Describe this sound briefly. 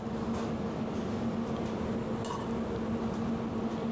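Metal tongs clinking a few times against a skillet and plate as roasted carrots are lifted and set down, over a steady kitchen hum.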